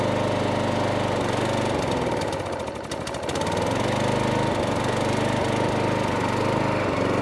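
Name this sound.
lawn mower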